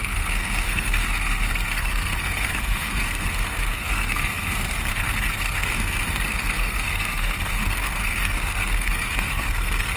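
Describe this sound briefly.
Steady wind and road noise from a moving vehicle, heard by a camera mounted on the outside of the body: a deep rumble from air buffeting the camera and tyres on asphalt, under an even hiss.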